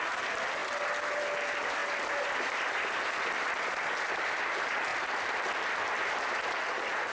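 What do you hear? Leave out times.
Audience applauding steadily.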